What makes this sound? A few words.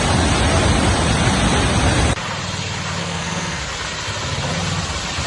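floodwater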